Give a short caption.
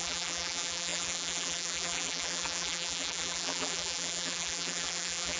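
CNC plasma cutting torch cutting sheet metal: the plasma arc and its gas jet give a steady, high hiss that holds level throughout.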